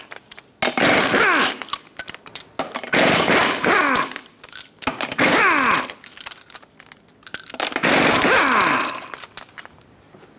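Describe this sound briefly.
Cordless impact wrench with a 21 mm socket spinning off wheel lug nuts one at a time.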